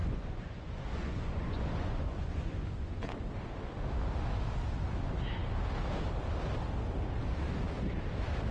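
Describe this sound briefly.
Wind noise on a ski camera's microphone mixed with skis hissing through deep powder on a fast run, a steady loud rush.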